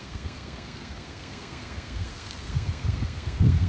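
Wind buffeting a phone's microphone: a low hiss at first, then loud, irregular low gusts that build through the second half.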